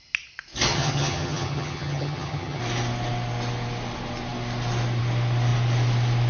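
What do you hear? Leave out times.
A couple of sharp clicks.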